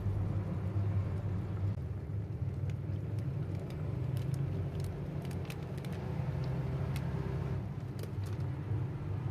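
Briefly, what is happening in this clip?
Sliced eggplant cooking in a little water in a pan, sizzling and bubbling, while a spatula stirs and scrapes against the pan with scattered clicks. A steady low rumble runs underneath.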